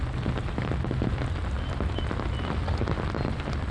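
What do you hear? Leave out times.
Steady rain falling, with many sharp, close drops landing through most of it.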